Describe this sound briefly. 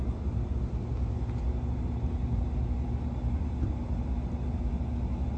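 Steady low outdoor rumble with a faint steady hum over it.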